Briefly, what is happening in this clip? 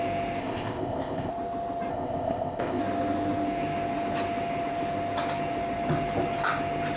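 Samsung Eco Bubble front-loading washing machine running a wash cycle with the drum turning.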